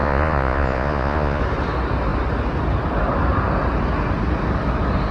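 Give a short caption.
Semi truck's engine drone and road noise, heard from inside the cab, cruising steadily at highway speed.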